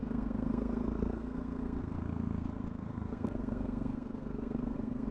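Supermoto motorcycle engine running at a steady cruise, heard from a helmet-mounted camera, with one sharp click about three seconds in.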